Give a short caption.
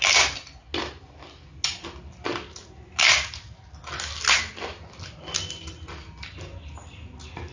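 Crisp fried papad being bitten and crunched close to the microphone.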